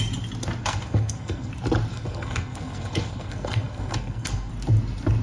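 A spoon clicking and knocking against a bowl in quick, irregular taps, about four a second, while butter is worked into the grated pomtayer mixture; the loudest knock comes near the end.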